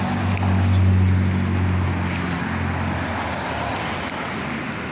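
Car engine hum with tyre and road noise, loudest about a second in and then fading away.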